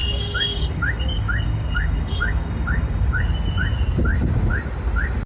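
A bird calling over and over in short rising chirps, about two a second, which stop about four and a half seconds in. Beneath them runs a steady low rumble, the loudest sound here.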